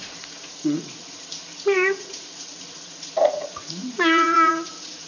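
Water running steadily into a bath as a constant hiss, with a handful of short vocal calls over it: a wavering one about two seconds in, a longer held one about four seconds in, and a falling one near the end.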